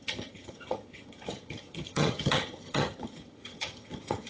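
Hard plastic telephone handset clattering and knocking against a countertop as it is fumbled: a string of clicks and knocks, with the loudest three close together about two seconds in.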